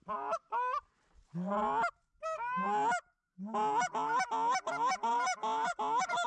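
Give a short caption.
Canada goose-style honks and clucks: scattered single honks, a long low moan.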